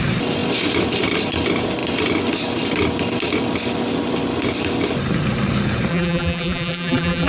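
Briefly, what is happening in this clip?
Food sizzling in an earthenware ttukbaegi pot over a gas burner.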